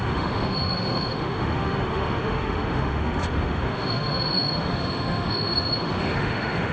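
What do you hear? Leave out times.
Steady din of city traffic from the streets below, with a few short high-pitched squeals on top.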